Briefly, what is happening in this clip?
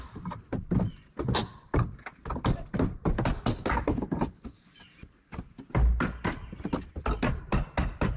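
Carpentry work on wood.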